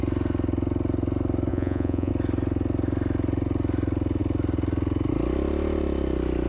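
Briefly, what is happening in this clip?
Yamaha WR450F's single-cylinder four-stroke engine running at steady revs as the dirt bike is ridden.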